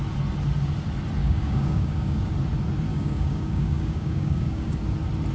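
Steady low background rumble with a faint, even mechanical hum running under it, unchanging throughout.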